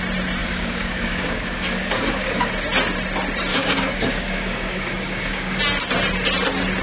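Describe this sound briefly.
JCB backhoe loader's diesel engine running steadily with a constant low hum, with a few sharp knocks and clatters now and then as it works on the demolition.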